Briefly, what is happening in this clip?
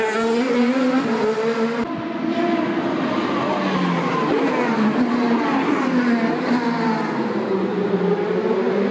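IndyCar race cars passing one after another on a street circuit, their high-pitched engines running hard with notes that climb and fall in pitch as they accelerate and slow. There is hardly a break between cars.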